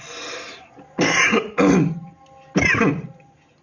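A man clearing his throat: three short, rough bursts about a second apart.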